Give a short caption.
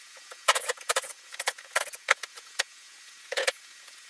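Hammer striking a chisel and pry bar to break apart an old wooden chair: dozens of sharp, irregular knocks and taps, with scrapes as slats held by rusted screws are pried loose.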